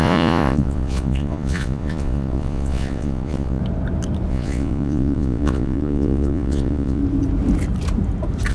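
Eating sounds: a plastic spoon clicking and scraping in an ice-cream sundae, with chewing and small crunches, faint and scattered. A faint low hum runs for a few seconds in the second half.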